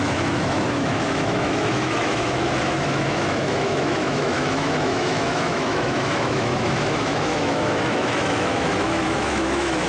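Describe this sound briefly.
A pack of dirt late model race cars running at racing speed, their V8 engines loud and continuous, the overlapping engine pitches wavering up and down as the cars work through the turns.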